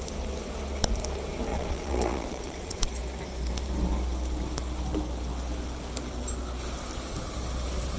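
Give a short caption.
Dry sleet (small round ice pellets) falling and ticking on snow-covered surfaces.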